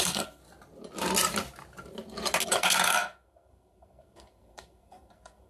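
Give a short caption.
Plastic magnetic building tiles and marble-run track pieces clicking and clacking by hand as they are snapped and set into place. The knocks are sharp and irregular.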